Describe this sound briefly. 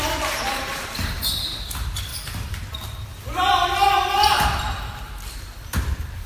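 A basketball being dribbled and bouncing on a gym court during play.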